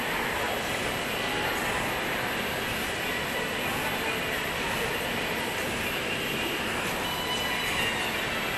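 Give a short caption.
Steady background hubbub with faint, indistinct voices in a large indoor space.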